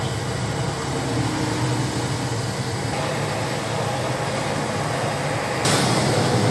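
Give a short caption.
Steady mechanical rumble and hiss with a low hum, opening with a few clicks.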